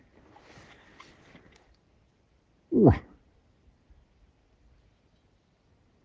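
A single short moose call about three seconds in: a loud grunt that falls steeply in pitch. Faint rustling comes before it.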